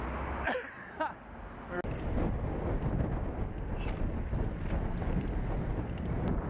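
Wind buffeting the microphone of a handlebar-mounted camera on a moving bicycle, a loud, steady rumble that starts abruptly about two seconds in, after a brief voice.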